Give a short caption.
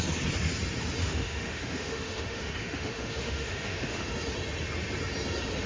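Freight train rolling past, its cars clattering over the rails with a steady low rumble.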